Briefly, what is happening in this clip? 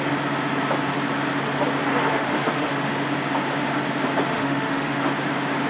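Diesel railcar engine, the original DMF15HSA of a KiHa 47, idling steadily with a low hum while the train stands.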